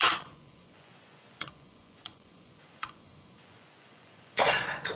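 A few isolated keystrokes on a computer keyboard: one sharp click just after the start, then three faint clicks spread over the next few seconds.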